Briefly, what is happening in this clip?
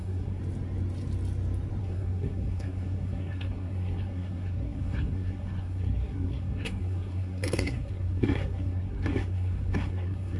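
Person eating: crunchy bites into a raw cucumber and chewing, with many short crisp crackles and a couple of sharper crunches, over a steady low hum.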